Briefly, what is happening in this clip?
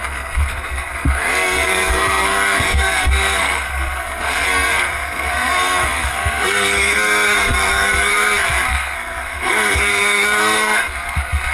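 KTM 50 SX's 49cc single-cylinder two-stroke engine, heard onboard while riding a motocross track.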